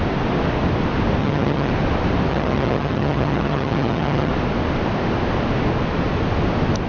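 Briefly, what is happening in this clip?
Steady rushing of Vernal Fall's falling water close by, a dense even roar with no change in level.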